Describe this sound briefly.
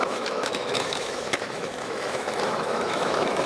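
Skateboard wheels rolling over pavement in a long steady run, with sharp clacks from the board's pops and landings scattered throughout.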